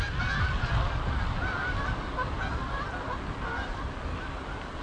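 A large flock of geese flying overhead, many honking calls overlapping, over a low rumble of wind on the microphone.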